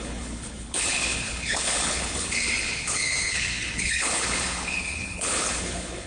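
Badminton rally: rackets smacking the shuttlecock about once a second, each hit ringing in a large hall, with short squeaks of court shoes on the mat between the shots.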